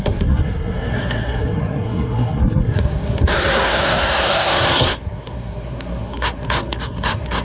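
Cordless drill with a large bit drilling a starter hole through an RV baggage compartment door: about three seconds in, the motor runs for about a second and a half, its whine rising and then falling as it speeds up and slows. A run of short, light clicks and knocks follows near the end.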